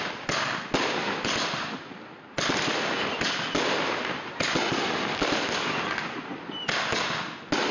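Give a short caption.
Aerial fireworks going off in rapid succession, one burst after another with crackling tails.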